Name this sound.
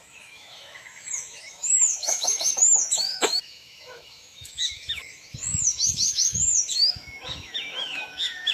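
songbird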